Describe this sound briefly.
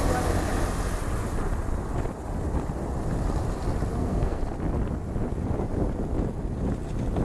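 Motorcycle engine running at low road speed under heavy wind rush on the microphone.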